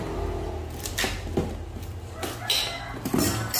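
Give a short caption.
Cardboard parcels being handled and set down on a tile floor: a run of knocks and clatter with rustling of packaging.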